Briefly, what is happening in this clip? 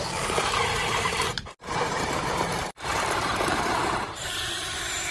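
Small electric motors and plastic gears of toy radio-controlled construction vehicles whirring, mixed with a grainy noise.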